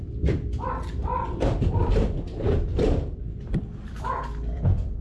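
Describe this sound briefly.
A dog barking and whining in short calls, among several sharp knocks, over a steady low hum.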